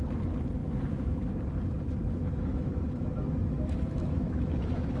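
Boat engine running with a steady low drone and a faint hum.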